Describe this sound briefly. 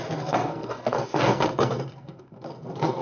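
Chest expander's steel springs and wire handle frames rattling and scraping on a tabletop as it is handled and moved, in several irregular bursts.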